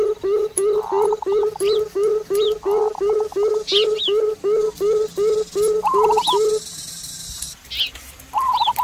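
Birds calling: one bird repeats a low hooting note very regularly, about three times a second, then stops about three-quarters of the way through, while other birds give short high chirps and some brief chattering calls over it.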